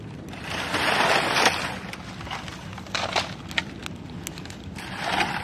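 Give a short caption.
Dry fronds rustling and crunching in three bursts as they are heaped onto a small fire, with a few sharp crackles from the burning leaves in between.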